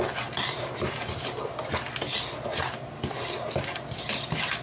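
Metal spoon stirring dry herbal powder in a stainless steel bowl: a soft gritty scraping with irregular clinks and knocks of the spoon against the bowl.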